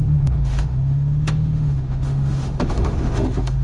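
1993 Jeep Wrangler YJ's engine running low and steady as the Jeep crawls along a rough forest trail, with scattered sharp clicks and knocks over it.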